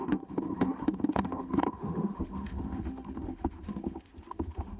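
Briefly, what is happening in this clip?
Underwater ambience with faint scattered clicks.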